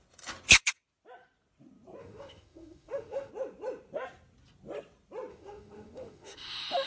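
A European polecat trapped in a wire cage trap calling in a fast series of short yapping chatters, several a second, then hissing near the end. A sharp clatter of the cage wire about half a second in is the loudest sound.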